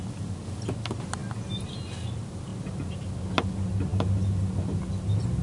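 Steady low hum of the idling car heard from inside the cabin, with a few sharp, separate taps of blackbirds' feet and beaks on the hood as they land and peck at french fries.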